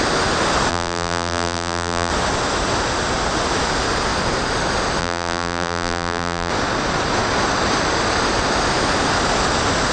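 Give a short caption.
Electric motor and pusher propeller of a Phantom FX61 flying wing running with a steady buzzing drone, heard through the onboard camera's microphone.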